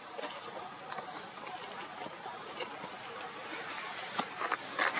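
Insects keeping up a steady, high-pitched drone, with a few light rustles and clicks, most of them about five seconds in.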